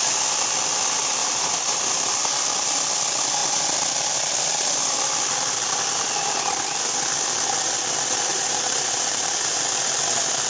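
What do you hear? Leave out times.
Electric angle grinder fitted with an 11.5-inch chainsaw bar attachment, running and sawing through a log: a loud, steady, high-pitched whine with chain rattle.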